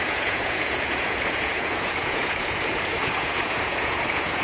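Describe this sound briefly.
Small stream running and splashing over rocks in a low cascade, a steady rushing of water.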